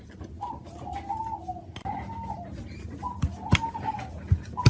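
A few sharp metal clicks from a socket wrench and extension working the head bolts of a parallel-twin motorcycle engine, with a bird calling four times in the background.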